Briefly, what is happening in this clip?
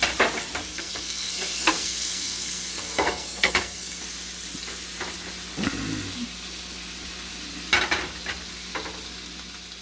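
Margarine sizzling as it melts in a hot grill pan.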